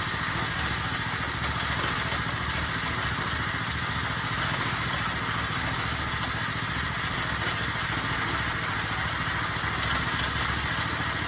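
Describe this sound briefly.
Engine of a towable concrete mixer running steadily under an even load.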